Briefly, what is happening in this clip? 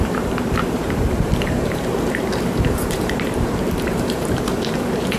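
Poodle chewing a Virbac C.E.T. VegiDent dental chew, with irregular small clicks and crunches of teeth working on the chew.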